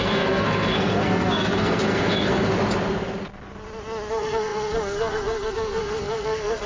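Road traffic noise with a steady hum. About three and a half seconds in it cuts off, and a bee buzzes close by on a cactus flower, its pitch wavering up and down.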